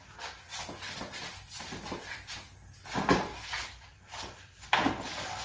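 Sneakers shuffling and scuffing on a concrete floor and the occasional smack of boxing gloves during sparring, with irregular knocks, the loudest about three and four and a half seconds in, over a low steady hum.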